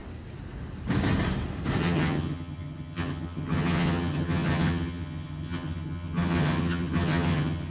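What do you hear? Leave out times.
Freight train of autorack cars rolling past, its steel wheels rumbling and clattering on the rails. The clatter swells in pairs of loud beats.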